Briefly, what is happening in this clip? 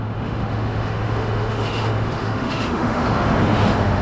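River water rushing steadily.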